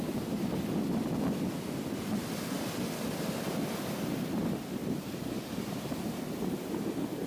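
Small sea waves breaking and washing up over the sand at the water's edge, a steady rushing surf, with wind buffeting the microphone.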